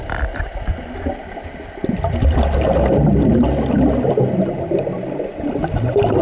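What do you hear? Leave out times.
Scuba diver breathing through a regulator underwater.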